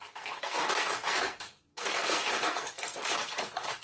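Clear plastic packaging crinkling and crackling as an action figure is handled and pulled free of it, in two spells with a short break about two seconds in.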